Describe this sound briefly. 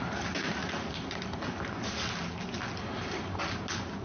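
Footsteps crunching and scraping on a gritty floor.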